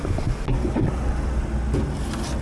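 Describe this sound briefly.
Paintbrush scrubbing and dabbing glue onto aluminium sheet: irregular brushing scrapes with scattered clicks and a few louder knocks.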